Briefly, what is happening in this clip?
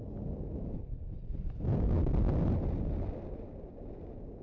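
Wind rushing over the jumper's body-worn camera microphone during a rope jump's fall and swing.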